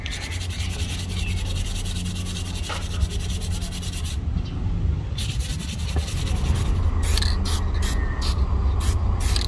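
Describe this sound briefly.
An electric polisher with a foam pad runs on the axe head.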